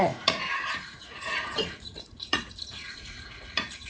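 A spoon stirring thick, sticky slime mixture in a bowl: quiet, irregular scrapes and clicks of the spoon against the bowl.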